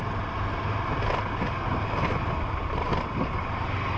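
Honda CG 150 Fan's single-cylinder four-stroke engine running steadily under way, with wind buffeting the microphone and tyre noise from a dirt road.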